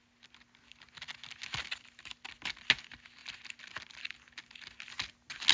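Fingers handling a cardboard Blu-ray slipcover and its plastic-wrapped packaging: irregular light taps, clicks and crinkles, with a sharper click about two and a half seconds in and another near the end.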